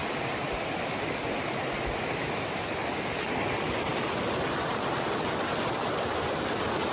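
Steady rush of stream water running over rocks, with one sharp click about three and a half seconds in, after which the rushing is a little louder.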